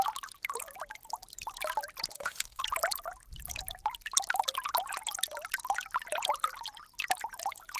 Le Pont-de-Montvert, France - Tarn spring
The Lozere Mounts. This is the Tarn spring. Water is just born to earth.